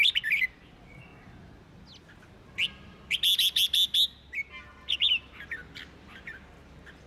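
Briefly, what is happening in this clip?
Red-whiskered bulbul singing.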